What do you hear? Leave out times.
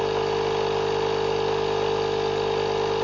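Einhell Pressito hybrid compressor running steadily, blowing air through its wide inflation hose into a large latex balloon: an even, unchanging hum.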